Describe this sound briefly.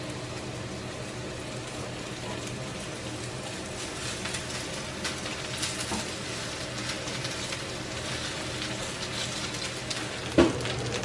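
Chamnamul-and-shrimp pancake batter frying in hot oil in a pan.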